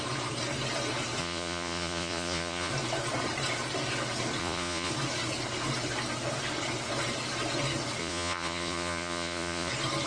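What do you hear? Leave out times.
Reef aquarium water running and splashing steadily in the tank and sump.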